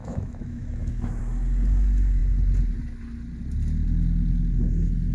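Quad bike (ATV) engine running under the rider while driving, revving up about a second in, easing off near three seconds, then pulling again and holding steady.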